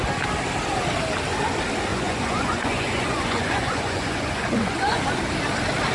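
Steady wash of small surf on a sandy beach, with wind on the microphone and faint voices of people in the water in the background.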